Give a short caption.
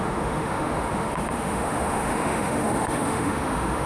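Insects chirring steadily in a grassy field over a low steady hum like a vehicle engine running, with a few sharp clicks scattered through.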